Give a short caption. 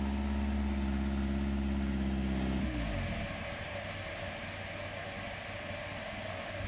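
Old pickup truck's engine revving: a short rev.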